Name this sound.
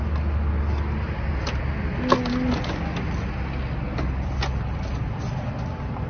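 rummaging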